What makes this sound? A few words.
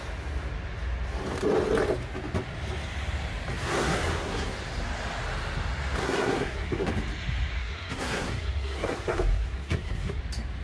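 snow shovel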